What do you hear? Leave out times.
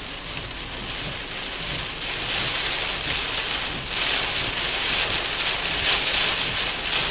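Heavy rain pelting the car's windshield and roof, heard from inside the parked car.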